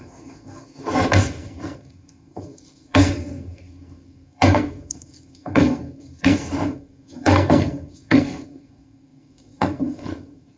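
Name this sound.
wooden spatula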